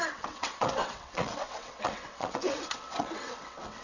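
Towels being whipped: a handful of sharp snaps spread through a few seconds, after a brief voice at the start.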